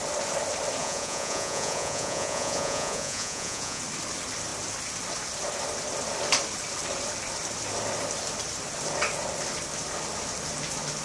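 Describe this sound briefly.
Rain falling steadily on garden plants and ground, an even hiss.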